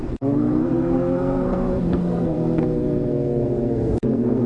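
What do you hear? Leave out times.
Kawasaki ZX-6R inline-four sportbike engine running through a newly fitted aftermarket exhaust under riding load. Its note climbs in pitch as it revs and drops back with throttle and gear changes several times. Very loud.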